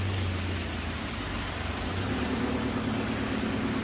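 Steady low hum of road traffic or a running engine, with no distinct sharp sounds.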